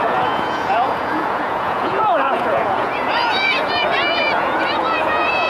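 Indistinct shouts and calls from people around a youth soccer pitch, over a steady outdoor background. The clearest are high-pitched calls about two seconds in and again around the middle.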